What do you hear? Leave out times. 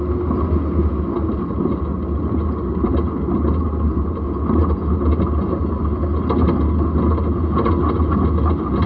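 Jeep being driven, heard from a camera mounted at its front axle: a steady rumble of drivetrain and tyres, with scattered short knocks from the running gear.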